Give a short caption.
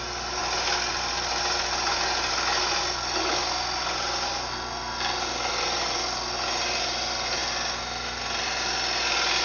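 Bowl gouge cutting the outside of a cherry bowl blank spinning on a Carbatec mini lathe: a steady hiss of the cut over the lathe motor's hum.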